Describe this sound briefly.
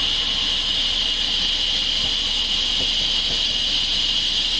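A large band saw running steadily while its blade rips lengthwise through a log. It makes a continuous high hiss over a lower rushing noise, at an even level with no pauses.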